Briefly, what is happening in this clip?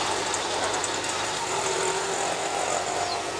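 A diesel engine idling steadily, a constant low hum with no revving or load changes.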